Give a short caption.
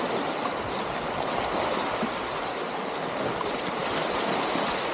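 Small waves washing and lapping onto a sandy beach: a steady wash of water noise with a few faint clicks.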